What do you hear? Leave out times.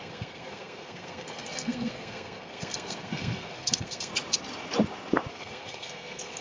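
Scattered metal clanks and knocks as a Toyota Land Cruiser FJ40 transmission is worked forward onto the engine's bell housing, over a faint steady hum.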